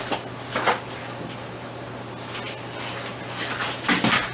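A few faint clicks and knocks of kitchen items being handled, with the clearest ones near the start and again near the end, over a low steady hum.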